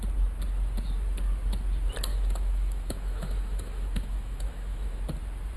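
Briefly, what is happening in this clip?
Computer keyboard typing: irregular keystrokes as an email address is entered, over a steady low hum.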